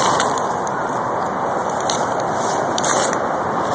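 Steady distant hum of highway traffic from Interstate 285, with a few faint crackles and rustles of footsteps through leaf litter and undergrowth.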